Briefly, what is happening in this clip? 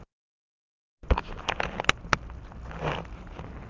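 Steady low outdoor rumble on a body-worn camera microphone, with scattered light clicks and knocks of handling.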